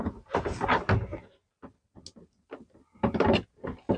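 Plastic shower-head holder knocking, clicking and scraping as it is fitted by hand onto its wall-mounted bracket, in two short bursts about two seconds apart.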